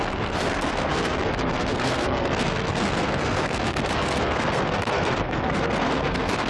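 Strong wind buffeting the microphone on a ship's open deck at sea: a loud, steady rushing noise with no let-up.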